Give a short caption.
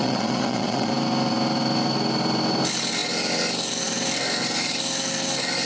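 Bench grinder running with a half-round steel carving gouge pressed against its stone wheel, a harsh grinding hiss over the motor's steady hum as the bevel is ground toward a burr.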